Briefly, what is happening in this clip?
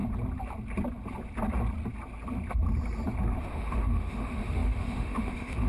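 Wind buffeting the microphone and water rushing and splashing along the hull of a small sailing dinghy under way, with scattered sharp knocks.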